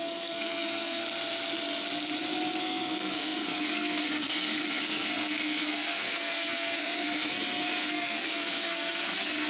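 Dishwasher running, super loud: a steady rush of spraying water over a humming pump motor that wavers slightly in pitch. Underneath it, steak sizzles as it goes into a hot cast-iron skillet.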